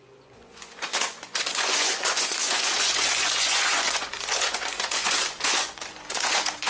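Chip bag crinkling and crackling as it is handled, starting about half a second in and going on in irregular bursts until near the end.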